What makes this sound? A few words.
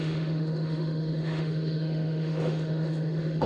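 spatula stirring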